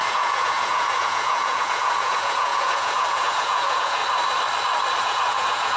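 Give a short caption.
Two long steam-whistle blasts, each a multi-note chime that sags slightly in pitch as it cuts off, from an HO-scale model steam locomotive's sound unit. A steady hiss and clatter of the running model train continues underneath.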